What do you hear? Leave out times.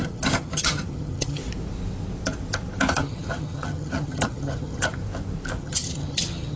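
Irregular metallic clicks and ticks of a screwdriver backing the side mounting screws out of a hard drive in a metal chassis, over a steady low hum.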